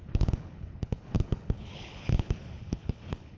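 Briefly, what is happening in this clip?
Closing salvo of a fireworks display.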